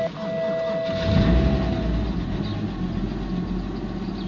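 BMW E60 525i's 2.5-litre Valvetronic six-cylinder cold-started at −26 °C: it catches about a second in, flares briefly and settles into a steady fast idle, with a thin whine over the first two seconds. A very fast start for the cold.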